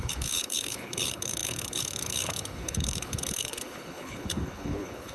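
Heavy saltwater fishing reel ratcheting and whirring in spells as line is worked against a hooked goliath grouper.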